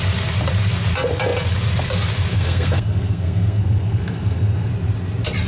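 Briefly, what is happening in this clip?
Stir-fry sizzling in a wok, with the metal spatula scraping and clicking against the pan.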